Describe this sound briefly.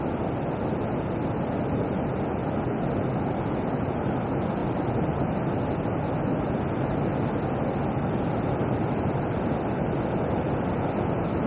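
Steady rush of water pouring over a river weir, with wind on the microphone.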